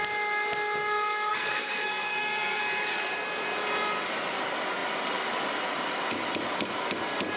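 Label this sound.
welding torch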